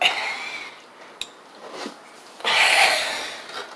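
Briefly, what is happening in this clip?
A girl's breathy gasps.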